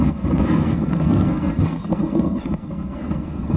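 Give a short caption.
Snowboard base sliding over snow, a continuous rough rumble with scattered small scrapes and clicks, picked up through a camera mounted on the board's nose. Wind buffets the microphone.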